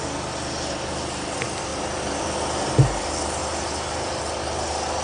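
BNSF intermodal freight train rolling past slowly, a steady mix of wheel and rail noise with a high hiss. A low thump sounds about two and a half seconds in.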